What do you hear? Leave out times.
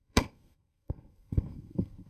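A carbine firing rapidly.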